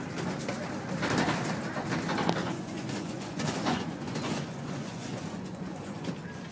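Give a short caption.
A vehicle in motion, heard from inside: a steady low hum of running and road noise.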